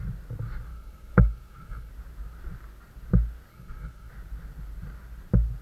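Three dull thumps about two seconds apart, over a low steady rumble and faint hiss: the knocks and handling noise of someone moving through a cave with the camera.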